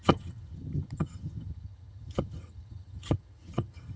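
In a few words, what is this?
knocks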